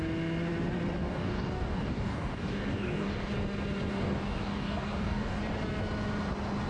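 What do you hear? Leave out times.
Woltjer-built racing kart engine heard onboard at speed, its pitch rising and falling as the driver accelerates and lifts through the corners and straights.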